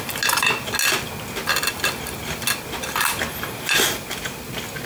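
Scattered light clicks and taps of a bamboo kebab skewer knocking against a plate as the meat is pulled off it by hand, about six in all.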